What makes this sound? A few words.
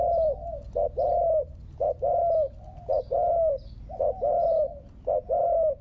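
dove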